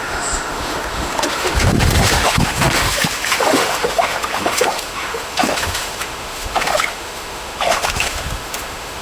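Handling sounds at a creek bank: rustling and scraping among dry roots and a rope fish stringer, with scattered light knocks and a few heavier thumps about one and a half to two and a half seconds in, over faint sloshing water.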